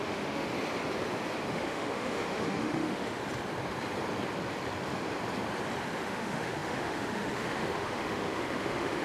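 Steady rushing of river rapids, loud and even with no breaks.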